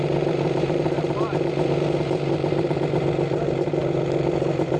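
ATV engines idling steadily, with no revving.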